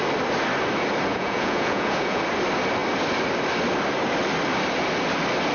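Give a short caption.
A train running along the line with a steady, even noise of wheels and rails.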